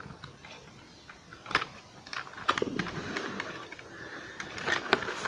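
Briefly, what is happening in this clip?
Small irregular clicks and scrapes of a hand screwdriver working a tightly fastened screw through the cardboard base of a model's packaging.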